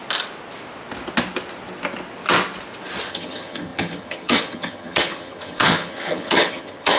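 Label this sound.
electric screwdriver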